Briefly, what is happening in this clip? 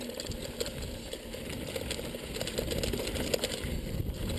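Mountain bike rolling fast down a loose, sandy dirt trail.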